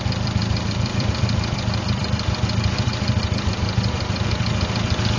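Car engine running steadily while burning off Sea Foam spray top engine cleaner, the treatment making it smoke heavily. A low, even drone is laid over a rapid, regular light ticking.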